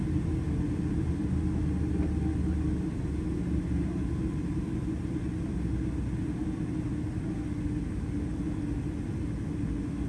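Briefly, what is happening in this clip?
Steady low rumble inside the cabin of a Boeing 777-300 taxiing, its Rolls-Royce Trent 800 engines at low taxi thrust.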